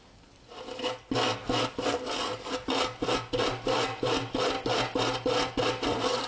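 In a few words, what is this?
wire brush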